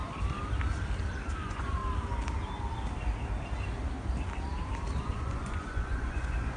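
Emergency-vehicle siren in a slow wail, its pitch rising and falling twice, over a steady low rumble.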